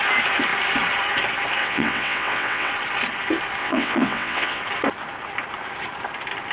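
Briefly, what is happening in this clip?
Tomato and basil sauce sizzling in a hot frying pan with bacon.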